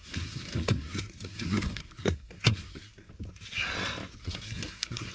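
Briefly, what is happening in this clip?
Hand-tool work on the heater hose clamps.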